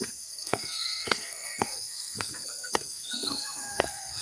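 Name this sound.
rooster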